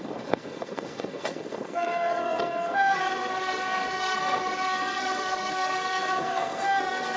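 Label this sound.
train horn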